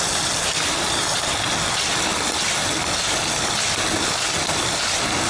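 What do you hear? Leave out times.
Summer squash being sliced into ribbons on a hand-held mini mandoline.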